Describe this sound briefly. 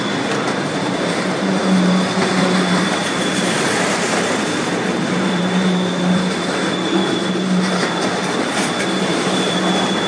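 Freight train boxcars rolling past, a steady rumble with a thin, high wheel squeal held over it and an occasional knock.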